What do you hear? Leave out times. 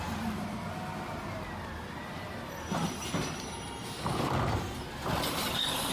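Autocar automated side-loader garbage truck pulling up and emptying residential carts with its arm.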